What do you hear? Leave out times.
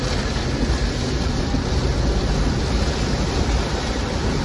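Steady road and engine noise inside a moving car, with a low hum and rushing noise throughout.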